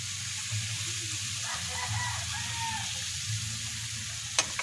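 Banana cue frying in hot oil and caramelizing sugar in a wok: a steady sizzle, with two sharp clicks of the metal spatula against the pan near the end.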